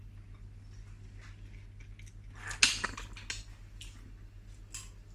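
Light clinks and knocks of cutlery and crockery on a kitchen counter, with a louder clatter about three seconds in, over a low steady hum.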